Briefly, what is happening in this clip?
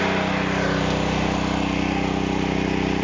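PowerMax XP8500E portable generator running steadily under heavy load, its engine working to supply battery chargers drawing a few thousand watts.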